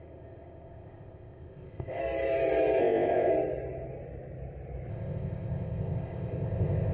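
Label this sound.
train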